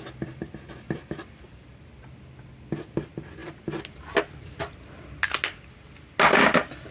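Broad-nib fountain pen writing on thin bank paper: soft, short scratches of the nib, stroke by stroke. Near the end come a couple of clicks and a louder short knock and rustle as the pen is set down.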